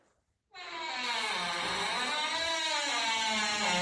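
A door swinging slowly on its hinges: one long creak of about three seconds, starting just under a second in, its pitch wavering up and down. The speaker puts the door's movement down to the wind.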